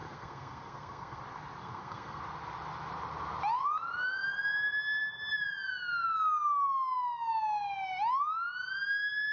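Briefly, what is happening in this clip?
Fire engine siren sounding a slow wail.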